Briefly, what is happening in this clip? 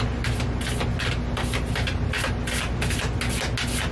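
A deck of matte-finish tarot cards being shuffled by hand.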